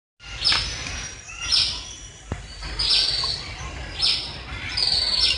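A bird calling over and over outdoors, a short high chirp that falls in pitch, about once a second, over a low steady background rumble. Just after the start the sound drops out completely for about half a second.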